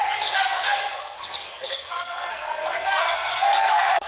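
Live basketball game in a large, echoing gymnasium: the ball bouncing on the hardwood court under a steady din of crowd voices, swelling loudest near the end.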